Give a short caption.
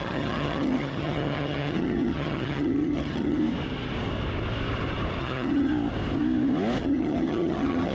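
Dirt bike engine on an off-road trail, heard close from the rider's helmet, its revs rising and falling constantly with quick throttle changes.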